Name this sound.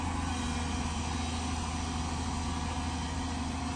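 diesel engine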